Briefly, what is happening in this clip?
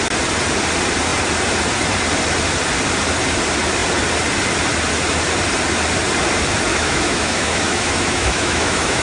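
Steady, loud noise of a sand-sludge filter press and its plant running, with a low hum underneath.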